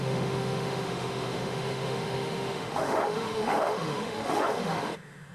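Citroën car engine idling steadily, then blipped three times in quick revs from about three seconds in. The sound cuts off abruptly near the end, leaving a fainter steady engine hum.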